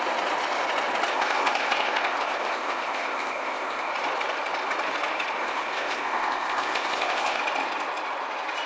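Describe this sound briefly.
A passenger train of coaches rolling past, its wheels clattering steadily over the rails.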